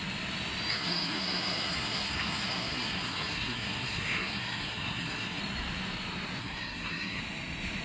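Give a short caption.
Heavy rain pouring onto a tiled balcony floor and railing, a steady, even hiss.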